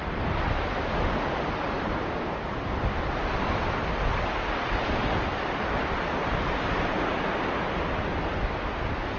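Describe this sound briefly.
Sea waves breaking and washing over a sand and pebble beach: a steady surf hiss that swells and eases as each wave comes in and draws back, with gusts of wind buffeting the microphone.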